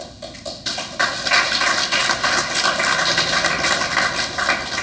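Congregation applauding, starting about a second in and thinning out near the end.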